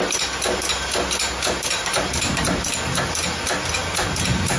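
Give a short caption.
Hand-pumped hydraulic shop press being worked to press the parts of a crankshaft pulley together.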